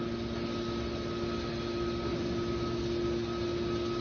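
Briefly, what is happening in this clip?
Hydraulic power unit of a scrap metal baler running with a steady hum while the cylinders lower the top press lid.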